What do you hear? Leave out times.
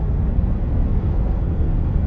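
Steady engine drone and tyre and road noise inside the cab of a Scania V8 lorry driving along a motorway.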